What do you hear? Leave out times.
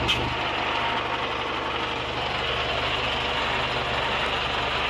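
Zetor 9540 tractor's four-cylinder diesel engine running steadily, heard from inside the cab.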